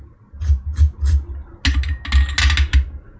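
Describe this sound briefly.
Irregular clicks and knocks of tools and parts being handled on a workbench.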